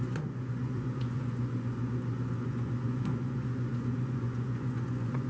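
Steady low hum of commercial kitchen machinery, with a few faint clicks and crinkles as gloved hands squeeze and mix cream cheese and shredded cheddar in an aluminium foil pan.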